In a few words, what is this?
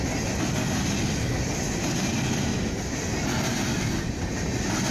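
freight train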